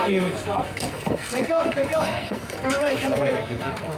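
Voices of players and onlookers at a dek hockey game, with two sharp clacks of stick and ball about a second and two and a half seconds in.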